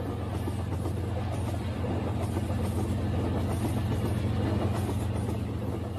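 Battery-powered toy train running along its track, a steady motor hum with running noise that grows louder as the locomotive and wagons pass close by, peaking about four and a half seconds in, then easing off.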